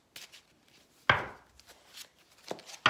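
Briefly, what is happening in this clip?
A deck of tarot cards being shuffled by hand: a string of soft card flicks and rustles.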